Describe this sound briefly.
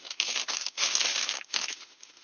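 Packaging around a plush toy being crinkled and torn open by hand, in irregular spells of rustling with brief pauses.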